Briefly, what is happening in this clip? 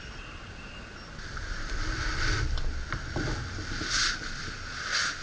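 Paddling an Old Town Pack solo canoe: paddle strokes in the water with sharp knocks of the paddle against the hull.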